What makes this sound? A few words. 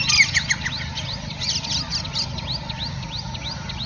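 bird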